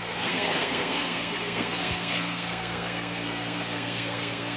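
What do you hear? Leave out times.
Water spraying onto a truck as it is rinsed down.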